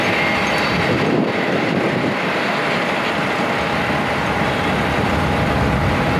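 BNSF diesel locomotive running as it leads a train of covered hopper cars slowly past, the engine and wheels on rail making a steady noise with a faint steady whine above it.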